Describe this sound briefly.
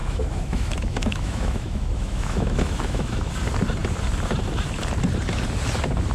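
Wind buffeting the microphone, a steady low rumble, with light clicks and rustles from hands handling the rod and lure close by.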